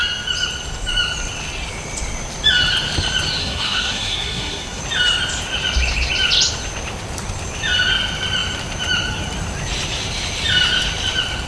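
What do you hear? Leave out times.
Tropical rainforest ambience.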